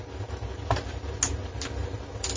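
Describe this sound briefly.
Scattered small clicks and taps of a screwdriver working screws out of a laptop's plastic case, with screws being set down, over a steady low hum.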